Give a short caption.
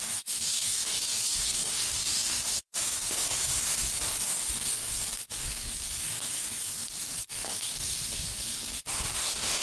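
Food sizzling on a hot stone grill slab: a steady hiss, broken by abrupt cuts and a few short silent gaps.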